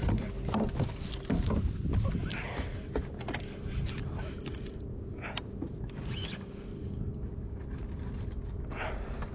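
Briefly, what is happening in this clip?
Boat engine running steadily.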